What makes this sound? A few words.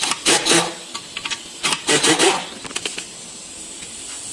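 impact wrench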